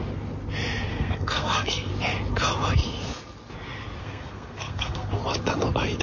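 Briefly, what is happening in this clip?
Soft whispering in short hushed phrases.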